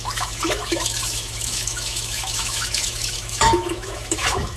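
Tap water running onto a cast iron skillet in a stainless steel sink while it is rubbed with a scrubber to lift burnt-on meat residue. About three and a half seconds in there is a sharp metal clank as the heavy pan is shifted, then a few lighter knocks.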